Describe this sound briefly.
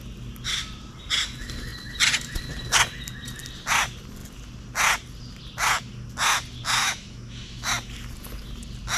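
Boat-tailed grackles giving short, harsh chuck calls, dozens in irregular runs, some coming in quick clusters.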